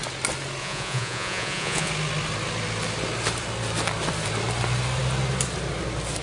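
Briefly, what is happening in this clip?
Jeep Wrangler Rubicon JL's 2.2-litre four-cylinder turbodiesel engine running steadily at low revs as the Jeep crawls over rough woodland ground, with a few sharp clicks over the drone.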